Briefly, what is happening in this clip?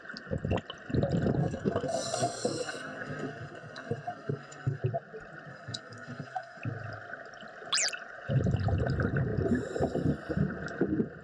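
Scuba diver breathing underwater through a regulator.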